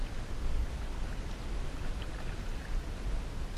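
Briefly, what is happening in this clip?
Small splashes and drips of water from a kayak being paddled, over a steady low rumble.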